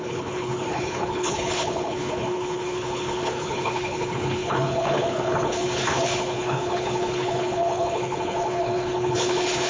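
Porter-built narrow-gauge steam locomotive running slowly past, with a steady mechanical hum and steam hissing in bursts every few seconds. A louder whistle-like tone sounds briefly near the end.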